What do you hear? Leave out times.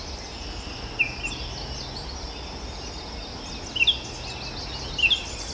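Forest bird ambience: scattered short chirps and calls of small birds over a steady background hiss.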